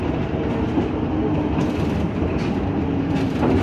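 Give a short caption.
Riding in a large vehicle over a milled road surface.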